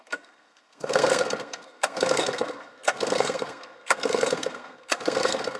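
Two-stroke snowmobile engine, a 1999 Arctic Cat ZL 500 EFI, cranked over with its plug out and a compression gauge in the magneto-side cylinder: about six pulls roughly a second apart, beginning about half a second in, each a burst of quick chugging compression strokes that fades away.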